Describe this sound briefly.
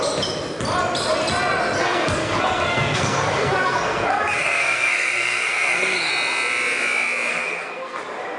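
Basketball game sound in a large gym: crowd voices and shouts, and a ball bouncing, echoing in the hall.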